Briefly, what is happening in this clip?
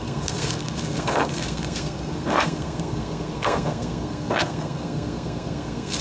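Tissue paper and a thin plastic bag crinkling in short, irregular rustles as a cat noses and paws through them, over a steady low hum.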